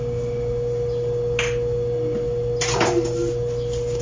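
A steady hum at a single pitch, with two light knocks, one about one and a half seconds in and a slightly louder one about three seconds in.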